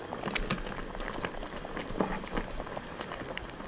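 Spicy, oily hotpot broth bubbling in a steel pot, with dense, irregular pops and crackles.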